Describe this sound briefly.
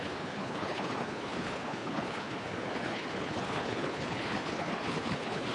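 Small surf waves washing steadily onto a sandy beach.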